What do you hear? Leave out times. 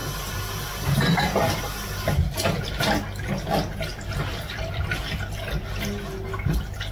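Dishes being washed by hand in a stainless steel sink: tap water running over a glass bowl with knocks and clinks.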